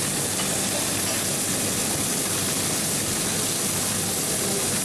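Whole lemon sole frying in a frying pan: a steady sizzle over a constant low hum.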